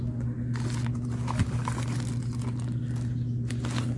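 Plastic anti-static packaging crinkling a few times as a single-board computer is handled on it, over a steady low electrical hum.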